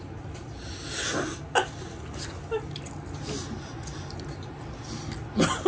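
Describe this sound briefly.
A man's laughter.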